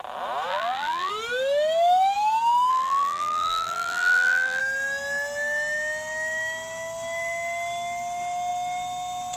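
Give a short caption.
An IBM Deskstar 7200 RPM hard drive's spindle motor, picked up electromagnetically through a telephone-listener coil and amplifier.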